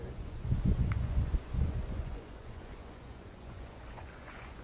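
Insects chirping in repeated short trills of rapid high pulses. A low rumbling on the microphone is loudest during the first two seconds.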